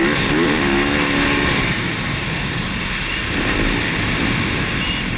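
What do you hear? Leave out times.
Yamaha YZ450F's single-cylinder four-stroke engine heard onboard under riding, revving up and down with the throttle.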